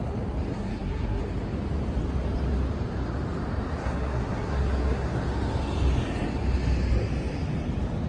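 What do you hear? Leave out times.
Downtown street ambience: a steady rumble of road traffic.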